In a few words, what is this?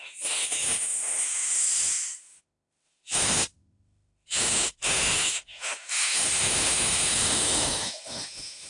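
spray nozzle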